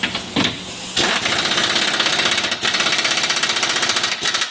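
Impact wrench hammering as it runs a 22 mm lower control arm bolt down into the threaded subframe and tightens it. It gives a few short bursts in the first second, then a rapid, continuous hammering for about three and a half seconds that stops just before the end.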